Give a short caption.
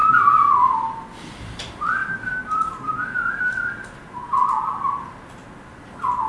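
A man whistling an idle tune to himself, in several short phrases with pauses between.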